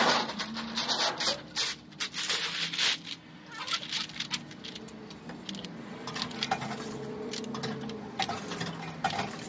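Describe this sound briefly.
Envipco reverse vending machine taking in returned containers: an irregular run of clinks, knocks and rattles. A steady low machine hum runs underneath.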